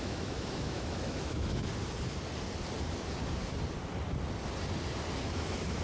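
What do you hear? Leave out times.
Loud, steady, thunder-like rush of a waterfall swollen with spring snowmelt, heard from a short way off as a low, even noise.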